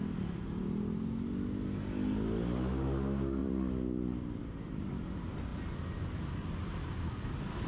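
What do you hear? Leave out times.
Level-crossing warning alarm sounding from the horn speaker on the signal mast.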